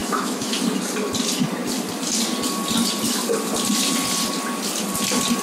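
Kitchen faucet running into the sink, growing louder toward the end, with the stream splashing over a carrot being rinsed under it.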